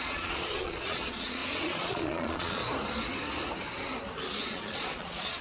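A 1/24 scale slot car, a Red Bull F1 model converted from a Maisto radio-control car, running on a plastic Carrera track: a steady whir of its small electric motor with the rasp of the guide and braids in the slot.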